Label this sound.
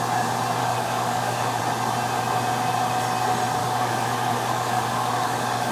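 machinery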